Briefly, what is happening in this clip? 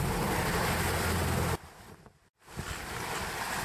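Wind buffeting the microphone and waves rushing and splashing along the hull of a heeled wooden sailboat under reefed sail in rough seas.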